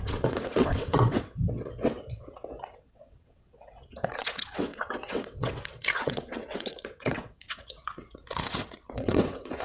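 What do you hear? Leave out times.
Crunchy sandwich biscuits with a chocolate filling being bitten and chewed close to the microphone.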